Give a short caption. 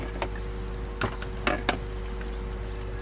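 Several light plastic knocks and clicks as a dipper and bucket are handled.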